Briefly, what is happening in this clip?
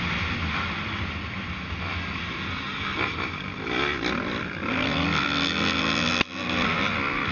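Honda 250 motocross bike's engine revving up and down as it is ridden hard around a dirt track, heard up close from on the bike. The level drops sharply for an instant a few times.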